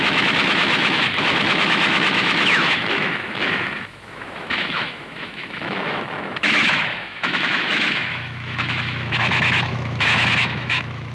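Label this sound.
machine gun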